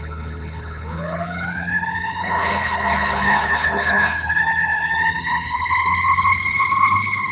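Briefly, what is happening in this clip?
Fire engine siren wailing as the truck pulls away: the pitch sinks slowly.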